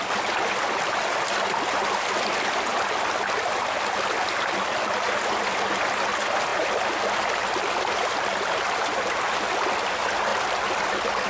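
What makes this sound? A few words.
stream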